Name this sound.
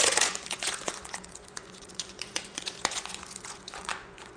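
plastic wrap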